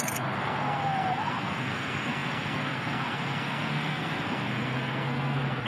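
Roadside traffic noise with a steady low engine hum, and a siren wail that drops in pitch and then rises again about a second in.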